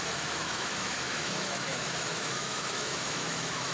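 Steady urban background noise with a constant low hum and indistinct voices mixed in.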